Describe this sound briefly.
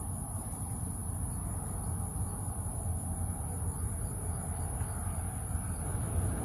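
Steady high-pitched drone of insects such as crickets over a low outdoor rumble.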